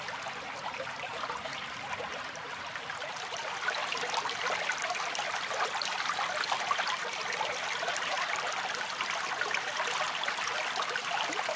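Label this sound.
stream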